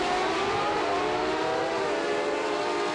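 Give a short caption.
Two naturally aspirated Pro Stock drag-racing motorcycles running at full throttle down the strip. Their high engine note is held steady and steps up in pitch a couple of times.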